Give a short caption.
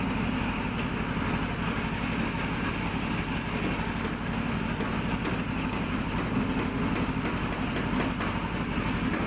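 Electric walk-behind concrete floor grinder running steadily, its grinding head working over a concrete floor.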